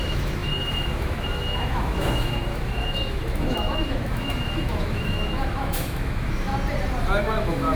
Nanfang-ao, Yilan county - In the temple
In the temple, 're Chatting while eating old people, Zoom H4n+ Soundman OKM II
Suao Township, 陽明巷39-43號, 7 November 2013